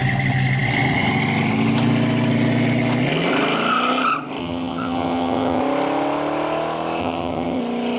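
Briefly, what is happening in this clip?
Muscle car V8 engines revving hard through burnouts, over the dense hiss and squeal of spinning tyres. Several short clips follow one another, each with the engine climbing in pitch as it revs, and the sound breaks off abruptly between them.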